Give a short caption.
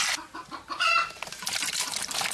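Chickens clucking.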